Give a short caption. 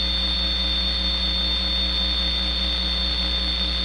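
Steady electrical hum with a high, thin whine and faint hiss, unchanging throughout.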